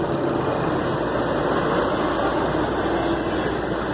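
Steady rumble of road traffic and running engines, with no distinct knocks or impacts.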